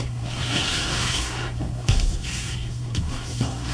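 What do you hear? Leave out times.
A sheet of printer paper being folded by hand: soft rustling and sliding as the palms smooth the fold flat, with a few short, crisp crinkles. A faint steady low hum runs underneath.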